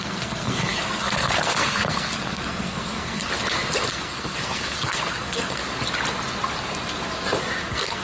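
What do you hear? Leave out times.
Brush being pulled through a shallow creek: scattered splashes of water and rustling branches in short bursts.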